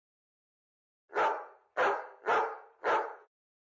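A dog barking four times in quick succession, starting about a second and a quarter in, each bark sharp at the onset and quickly fading.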